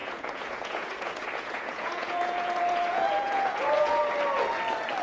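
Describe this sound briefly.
Audience applauding.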